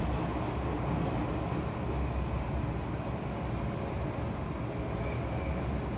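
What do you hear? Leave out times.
Steady running noise of an MTR M-Train heard from inside the passenger car in a tunnel: a continuous rumble of wheels, running gear and rushing air, with no sudden events.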